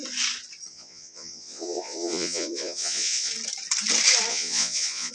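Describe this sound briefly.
Domestic pigeons cooing over and over, short low calls one after another.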